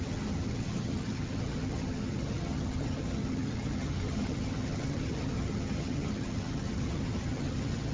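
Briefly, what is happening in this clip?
A ferry's engines running steadily at cruising speed, a deep constant drone, with the rush of the churning wake behind the stern.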